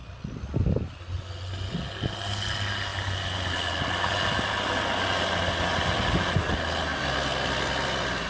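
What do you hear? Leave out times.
Fendt tractor's diesel engine running steadily as it pulls a forage wagon up onto a silage clamp.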